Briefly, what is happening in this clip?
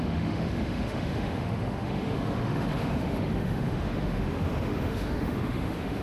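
Road traffic with heavy lorries and cars passing.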